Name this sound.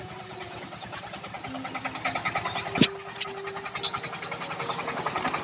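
engine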